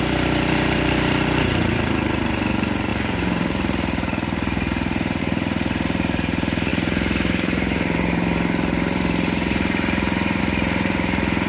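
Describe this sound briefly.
Gas engine of a portable bandsaw sawmill running.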